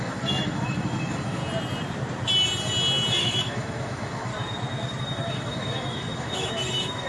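A crowd talking over one another amid street noise, with vehicle horns sounding several times: short toots near the start and near the end, and one longer, louder honk of about a second near the middle. The sound cuts off abruptly just before the end.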